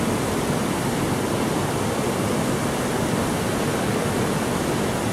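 Steady rush of water cascading down the terraced concrete steps of a large outdoor fountain.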